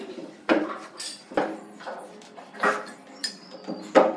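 Irregular sharp knocks and clinks of hard objects being handled, about half a dozen, the loudest one near the end.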